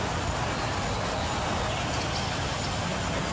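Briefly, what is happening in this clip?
Steady outdoor background noise, an even low rumble.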